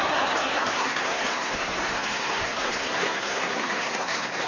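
A large crowd applauding with dense, fast clapping, and voices cheering and shouting over it, loudest in the first second.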